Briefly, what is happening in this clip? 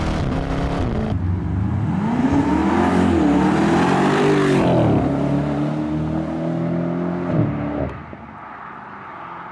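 Alpina B5 BiTurbo V8 through a mariani sport exhaust: accelerating hard with the pitch climbing and dropping at gear changes.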